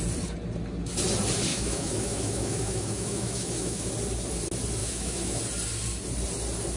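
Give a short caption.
Water spraying from a hose nozzle, washing a dirty microchannel condenser coil on a rooftop AC unit.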